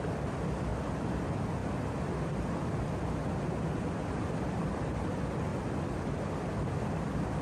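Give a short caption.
Waterfall: water falling and splashing onto rocks, a steady, unchanging rush.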